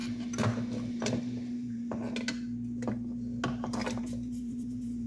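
Scattered light clicks and taps as hands handle wires and parts against a 3D printer's frame, over a steady low hum.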